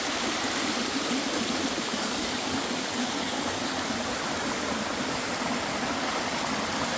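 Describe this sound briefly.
Shallow mountain stream rushing over bare rock slabs and splashing down small cascades.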